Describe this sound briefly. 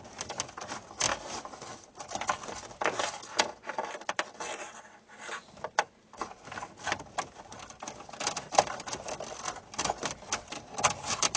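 Hands working cables and connectors at the back of a pulled-out car stereo head unit: irregular clicks, taps and rattles of plastic and metal.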